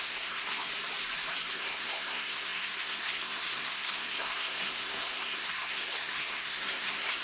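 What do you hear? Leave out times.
Steady, even rush of water with a fine patter of small drops.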